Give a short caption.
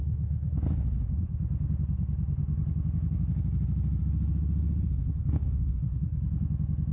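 Kawasaki Vulcan 1700 Vaquero's V-twin engine running while riding.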